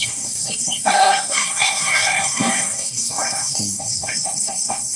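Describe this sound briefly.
A flock of Kelso gamecocks and hens calling, with short repeated clucks scattered throughout and a rooster crowing now and then.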